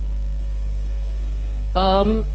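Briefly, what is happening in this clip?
Steady electrical mains hum.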